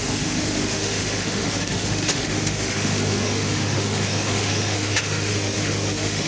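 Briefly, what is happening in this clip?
A concrete tile-making machine's vibrating table running with a loud, steady, low electric hum.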